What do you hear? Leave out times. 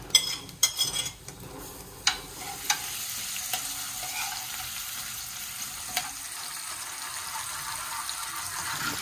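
A spoon stirring cornmeal as it is poured into a cooking pot, with a steady bubbling hiss.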